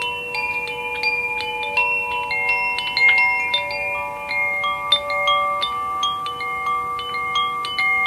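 Hand-held wind chime swung gently, its rods struck at random so that clear ringing notes overlap and hang on for several seconds.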